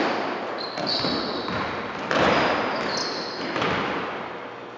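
A basketball bouncing a few times on a hardwood gym floor, each bounce echoing in the hall. Sneakers squeak briefly on the floor in between.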